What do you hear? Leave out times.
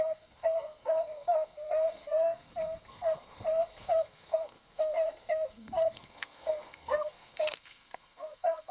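A beagle baying on a rabbit's track.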